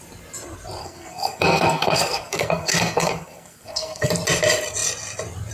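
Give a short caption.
Steel spoon scraping and knocking against a stainless steel bowl and grinder jar while scooping soft boiled tomatoes.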